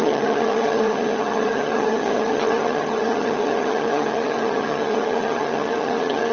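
Steady electrical hum: several unchanging tones over a faint hiss, with no other sound standing out.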